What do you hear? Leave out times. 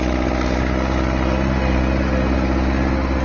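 Homemade RC mini tractor running steadily as it tills loose soil with its rotary tiller: a constant motor drone that holds one pitch throughout.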